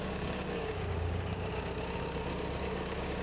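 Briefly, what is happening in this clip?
The propane engine of a 1972 Hyster H50F forklift running steadily as the forklift drives.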